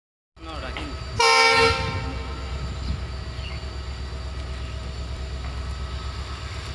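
WDG-4D EMD diesel locomotive sounding one short horn blast about a second in, the loudest thing here. Then its two-stroke diesel engine runs with a steady low throb as it notches up to pull away with a heavily loaded freight train.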